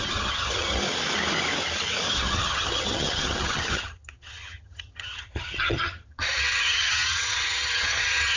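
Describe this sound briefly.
Small electric drive motors of a toy twisting stunt RC car whining as it drives and spins.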